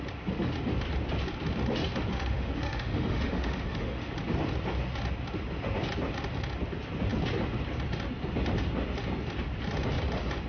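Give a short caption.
Diesel railcar running at speed, heard from inside the carriage: a steady low rumble of the train in motion with wheels clicking over the rail joints.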